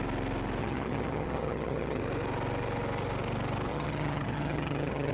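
Newly installed Briggs & Stratton engine on a riding lawn tractor, running steadily at a constant speed.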